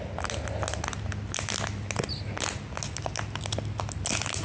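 Foil wrapper of a Bakugan Battle Brawlers card booster pack being pulled open at its tear tab: a run of quiet crinkles and crackles, a few louder ones near the end.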